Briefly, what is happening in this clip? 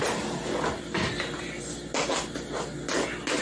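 A measuring cup scooping flour and knocking against a plastic mixing bowl: a string of separate taps and clicks.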